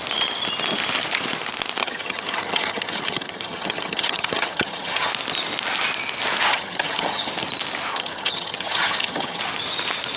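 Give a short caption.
Newly lit campfire of birch bark and dry twigs crackling as it catches, with many sharp, irregular pops and snaps.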